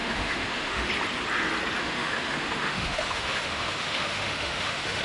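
Steady rush of flowing water with ducks calling over it.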